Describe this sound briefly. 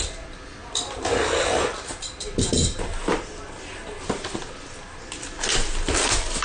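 A cardboard trading-card hobby box being cut open and unpacked: scraping and tearing of cardboard, scattered taps and clicks, and crinkling of foil pack wrappers.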